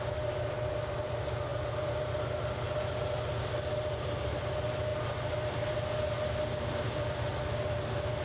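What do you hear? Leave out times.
Norfolk Southern freight train's diesel locomotives, an SD70ACe, an SD60E and an ES44AC, approaching from a distance. A low engine rumble grows slowly louder, with a steady whine over it.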